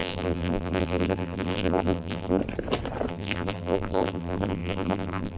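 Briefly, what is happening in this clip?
Close-miked eating.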